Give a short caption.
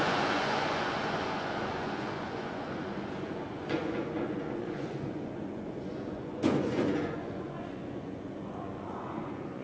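Worn Thyssen inclined elevator running on its sloped track behind closed doors.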